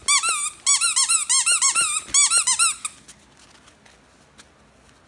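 Silver Weimaraner puppy squealing: fast runs of high-pitched, rising-and-falling squeals in three bursts that stop about three seconds in.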